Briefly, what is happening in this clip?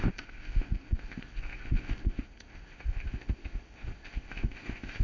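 Mountain bike descending a rough dirt trail at speed: a continuous irregular clatter of knocks and rattles as the bike bounces over bumps and roots, over the steady rush of the tyres on the dirt.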